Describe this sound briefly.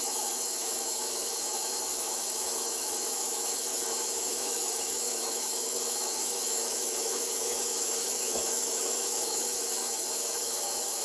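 Electric stand mixer running steadily at one speed, its dough hook kneading bread dough in a stainless steel bowl while the added flour works into the still-loose dough.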